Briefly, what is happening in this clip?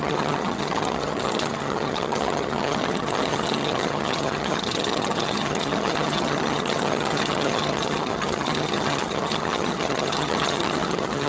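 Off-road vehicle driving slowly over a rough, stony green lane: the engine running under a steady rumble of tyres on loose stone, with scattered small clicks and knocks.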